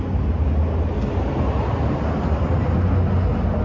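Steady low rumble of street traffic, with a few faint crunches of someone chewing well-toasted sandwich bread.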